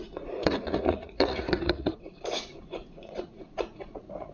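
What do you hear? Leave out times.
Close-miked slurping and chewing of instant noodles, repeated strand after strand, with the fork scraping and clinking on the plate.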